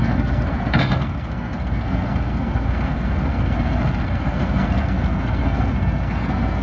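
Kubota ZT155 two-wheel tractor's single-cylinder diesel engine idling steadily, with a brief metallic clank about a second in as the steel grate ramp is handled.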